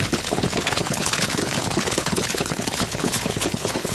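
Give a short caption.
Horses galloping.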